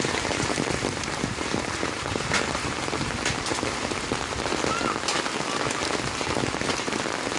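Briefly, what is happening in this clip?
Heavy rain falling steadily, a dense patter of countless drops striking surfaces.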